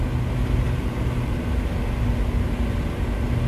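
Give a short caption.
Volkswagen Eurovan cruising at steady highway speed, heard from inside the cabin: a constant engine drone with steady tyre and road rumble, no change in speed.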